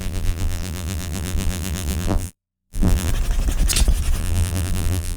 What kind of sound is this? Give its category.
Sound effects > Objects / House appliances